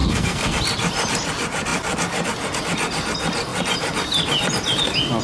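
Hand pruning saw cutting through a fruit-tree branch during tree pruning, in quick, even rasping strokes of the blade through the wood. A dull thump comes right at the start.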